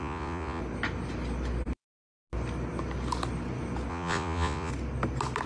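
Light handling noise: a few sharp clicks and taps, mostly in the second half, over a low steady rumble. The sound cuts out completely for about half a second around two seconds in.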